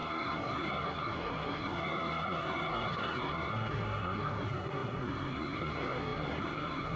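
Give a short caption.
ATV engine running steadily under way.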